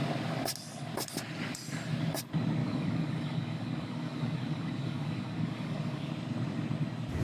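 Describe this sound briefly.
Sharp clicks from a hand-squeezed caulking gun's trigger and plunger rod as seam sealer is pushed out along body seams: a couple early.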